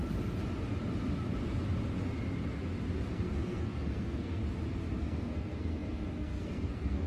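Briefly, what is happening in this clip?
Electric commuter train running along the platform behind the screen doors: a loud, steady rumble of wheels on rails.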